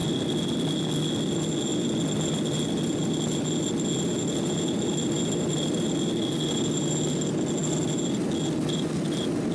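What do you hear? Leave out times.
Cabin noise inside a Boeing 737-800 taxiing: a steady rumble from the CFM56-7B engines at low thrust and the airframe.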